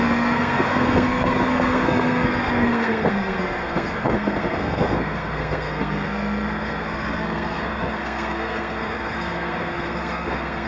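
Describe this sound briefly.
Grove hydraulic crane's diesel engine running under the cab.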